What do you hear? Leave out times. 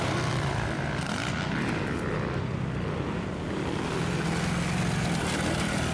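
Motocross bike engines running hard along the track, loud and continuous.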